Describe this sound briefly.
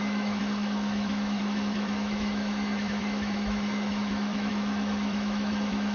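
Electric stand mixer motor running steadily at speed.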